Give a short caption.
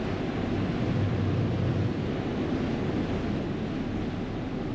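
Ferry under way: a steady low engine drone mixed with the rush of the wake churning behind the stern, and wind buffeting the microphone.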